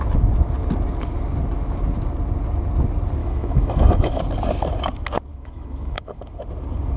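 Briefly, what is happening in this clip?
Wind buffeting the microphone on the open deck of a ship under way, over a steady low rumble from the ship.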